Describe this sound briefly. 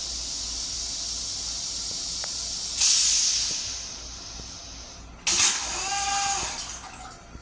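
Metro-North M7 railcar toilet flushing.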